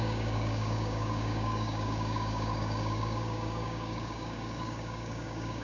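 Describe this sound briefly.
Kubota DC-93 tracked combine harvester's diesel engine running steadily as the machine drives off, the hum slowly fading as it moves away.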